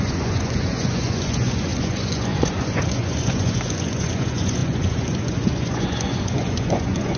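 Small dung fire crackling faintly, a few scattered ticks over a steady rushing background noise.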